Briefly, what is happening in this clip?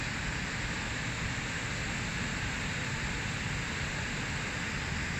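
Afqa waterfall, a large cascade pouring from under a stone arch into its plunge pool, making a steady, even rush of falling water.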